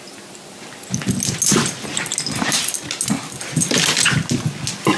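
A Chihuahua making short low play noises, with paws scuffling, as it wrestles a kitten; the sounds start about a second in and come in irregular bursts until near the end.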